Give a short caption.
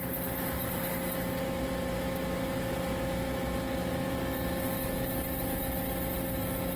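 Toyoda FA 1050 horizontal machining center running with flood coolant spraying inside its enclosure.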